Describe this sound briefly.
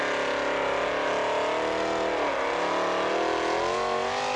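Modified pulling tractor's engine running at full throttle under load as it drags the weight sled. Its pitch wavers up and down as the load bites.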